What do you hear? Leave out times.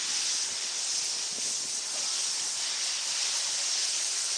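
Bendi BE420 electric articulated forklift's electric motors and hydraulics running.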